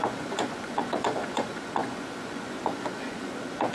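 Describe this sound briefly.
Control-panel keys of a Brother HL-L2390DW laser printer clicking under repeated quick presses, scrolling through characters to enter a Wi-Fi network key.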